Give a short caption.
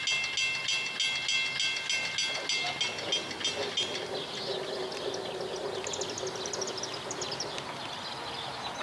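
Approaching Amtrak passenger train.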